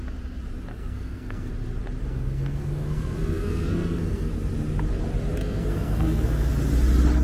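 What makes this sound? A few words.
motor vehicle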